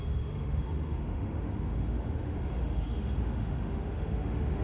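City street traffic at a busy intersection: cars, buses and scooters passing, a steady low rumble.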